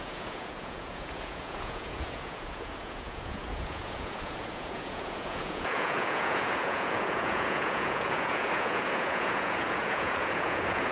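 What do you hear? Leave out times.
Sea surf washing over a rocky shore.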